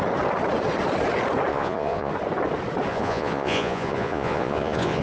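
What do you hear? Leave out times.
Motorcycle under way: steady engine and road noise with wind buffeting the microphone.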